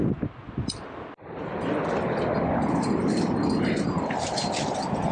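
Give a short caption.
Metal climbing gear on a harness clinking (carabiners, cams and nuts), with scuffing against the granite as the climber moves up the crack.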